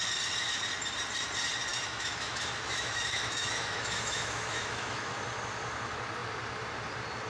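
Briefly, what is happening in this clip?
An SM42 diesel shunting locomotive and its passenger coaches rolling slowly past, with the diesel engine running as the locomotive draws near.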